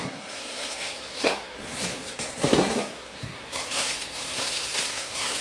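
Plastic wrapping rustling and crinkling while fan parts are handled and unwrapped, with scattered knocks of plastic parts and cardboard. A louder thump comes about two and a half seconds in.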